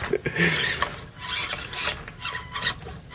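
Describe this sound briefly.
Axial SCX24 Deadbolt micro RC crawler driving in a series of short stop-start bursts, its small electric motor and gears whirring while the tires scrape and rasp over the course.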